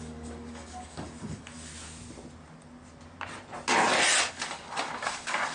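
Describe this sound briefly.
Marker pen scratching on large paper sheets in short strokes.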